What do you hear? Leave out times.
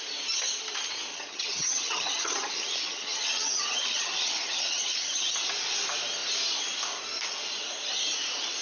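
Sulphur-crested cockatoos feeding at a hanging seed bell: beaks crunching and cracking sunflower seeds.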